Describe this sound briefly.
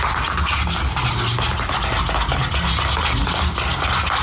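Two spoons stirring and scraping a thick shaving-foam slime mixture in bowls: a rapid, continuous run of scrapes and clicks.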